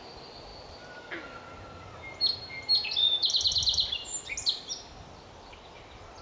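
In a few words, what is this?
bird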